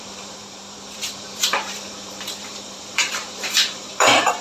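Kitchenware clattering: a few light knocks and clinks, then louder clattering about four seconds in and again just before the end.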